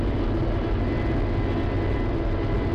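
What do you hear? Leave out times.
New Holland TR70 twin-rotor combine harvesting milo, heard from inside the cab: the engine and threshing machinery run steadily under load, a loud, even drone with a constant high whine over it.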